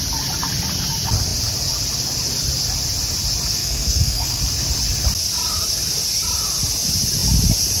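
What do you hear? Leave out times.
Outdoor garden ambience: a steady, high-pitched drone of insects, with a low rumble underneath and a few faint short chirps.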